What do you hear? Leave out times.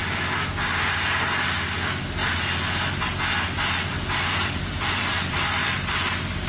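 Hitachi EX3600 mining excavator's diesel engine running steadily with a deep hum.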